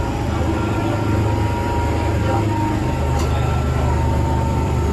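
MTR M-train electric multiple unit running between stations, heard from inside the carriage: a steady rumble of wheels on rails with a faint steady motor whine.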